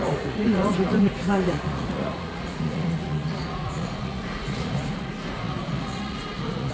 Frillendorf, Essen, Deutschland - essen, frillendorf, construction market
In einem Baumarkt. Der Klang verschiedener Werbemonitore und Kunden in den Gängen des Marktes..
Inside a construction market. The sound of different advertising monitors and customers in the corridors of the market.
Projekt - Stadtklang//: Hörorte - topographic field recordings and social ambiences